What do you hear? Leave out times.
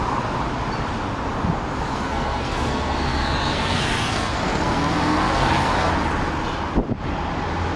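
Road traffic.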